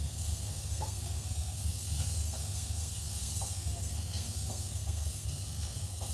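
Chicken sizzling in a frying pan on a gas hob as it is stirred, a steady hiss with a few light clicks of the utensil against the pan. A steady low hum runs underneath.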